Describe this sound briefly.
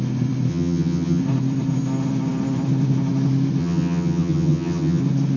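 Saab 340 General Electric CT7 turboprop running at ground idle, heard in the cockpit as a steady hum.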